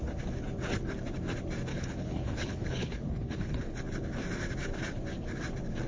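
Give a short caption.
Heavy breathing close to the microphone over a steady low rumble, with scattered small clicks from hands working on the starter terminal and its wiring.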